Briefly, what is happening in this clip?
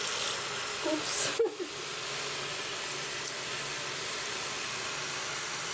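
Bathroom sink tap running steadily, water pouring into the basin.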